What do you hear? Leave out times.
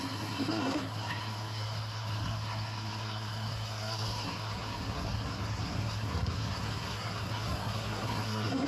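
Metal lathe running steadily with a low hum while its tool bit turns a steel CV axle shaft.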